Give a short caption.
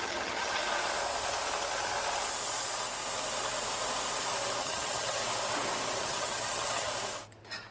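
Bench belt grinder running as a steel sword blade is ground against the abrasive belt: a loud, steady grinding noise.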